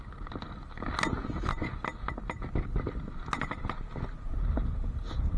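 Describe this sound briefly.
Wind rumbling on the microphone.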